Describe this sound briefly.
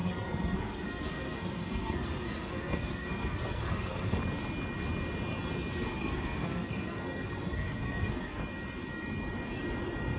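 Double-stack intermodal freight cars rolling past a grade crossing.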